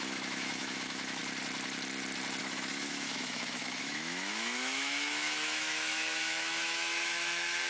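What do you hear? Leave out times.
Quicksilver MX ultralight's two-stroke engine and pusher propeller running at low power.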